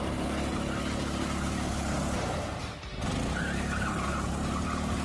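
Homemade go-kart's small engine running steadily as it drives. After a break about three seconds in, the engine runs on with a wavering high squeal over it as the tyres squeal through a turn.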